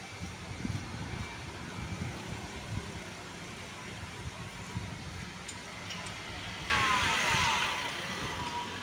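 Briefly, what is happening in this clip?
Street ambience: an uneven low rumble of road traffic and wind.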